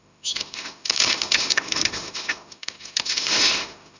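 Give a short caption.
Mourning doves' wings flapping in three bursts.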